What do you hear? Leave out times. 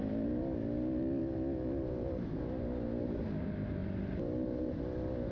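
Small dirt bike engine running under way, its pitch repeatedly rising and falling as the throttle is worked and gears change.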